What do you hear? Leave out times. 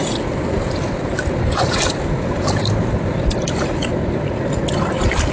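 Shallow seawater lapping and trickling, with scattered small splashes and clicks from people wading and handling a stake net.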